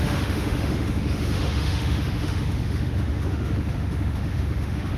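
Wind buffeting the microphone over open sea: a steady, uneven low rumble.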